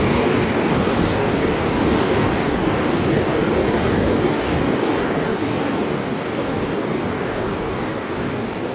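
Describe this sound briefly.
Ocean surf breaking and washing up the beach.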